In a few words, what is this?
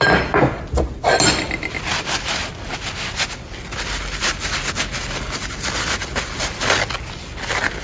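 metal parts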